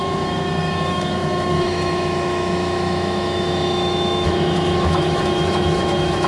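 Press brake's drive motor running with a steady hum and several steady whining tones while the ram is lowered toward the material. A few faint clicks come in the last couple of seconds.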